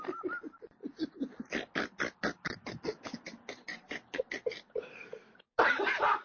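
Hearty laughter: a long run of quick, breathy ha-ha bursts, about five a second, then a louder outburst about five and a half seconds in.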